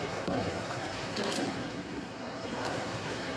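A few sharp knocks, three in the first second and a half, over a faint murmur of voices.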